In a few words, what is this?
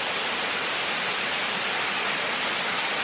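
waterfall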